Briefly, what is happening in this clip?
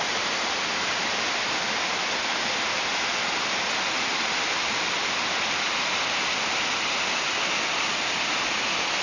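Steady rush of a small waterfall cascading down a rocky gully, an even hiss of falling water that does not change.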